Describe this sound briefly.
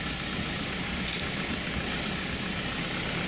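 Open safari vehicle's engine running steadily as it drives along a dirt bush track.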